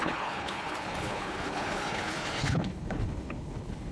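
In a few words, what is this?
power window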